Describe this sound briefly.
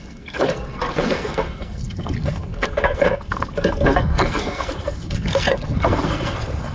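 River water splashing and lapping in irregular small bursts, with wind rumbling on the microphone.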